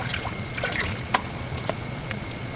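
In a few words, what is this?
bird flock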